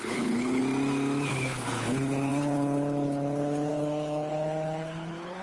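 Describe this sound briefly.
Rally car passing on a gravel stage. Its engine is loud under acceleration as it arrives.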